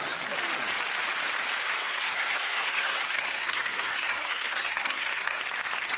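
Studio audience applauding, steady and loud.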